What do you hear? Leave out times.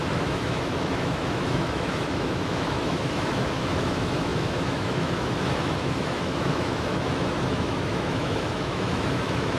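Loud, steady rush of churning whitewater from a river's standing play wave running at high flow.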